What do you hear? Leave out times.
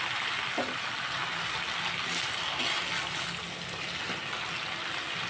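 Water spinach sizzling steadily as it is stir-fried in a metal wok, with a few sharp knocks of the spatula against the pan.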